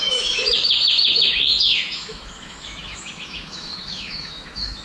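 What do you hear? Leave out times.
Songbirds singing in woodland.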